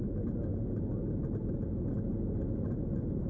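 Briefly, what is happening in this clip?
Golf cart driving along a dirt forest track: a steady low rumble of its running gear and tyres on the ground, with faint small ticks throughout.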